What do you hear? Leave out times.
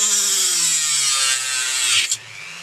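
Handheld rotary tool with a grinding bit, trimming a plastic camera mount. After a few handling clicks the motor spins up and whines steadily as it grinds.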